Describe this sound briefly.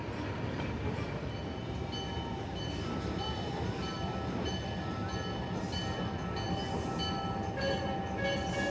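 Heavy machinery passing in a parade: a loud, steady mechanical rumble.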